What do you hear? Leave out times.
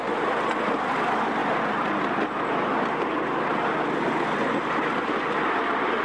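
Ride-on miniature train running along its track, heard from a passenger car: steady wheel-on-rail rumble.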